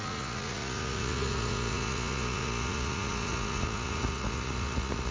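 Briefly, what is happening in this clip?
Three-phase induction motor driven by a variable frequency drive, turning a small generator: a steady machine hum made of several constant tones.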